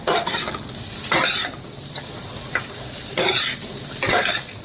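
Chicken chow mein being stir-fried over high flame: a spatula scraping and tossing the noodles in the pan in about four strokes, over a steady sizzle.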